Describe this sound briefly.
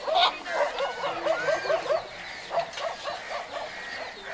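Animal calls.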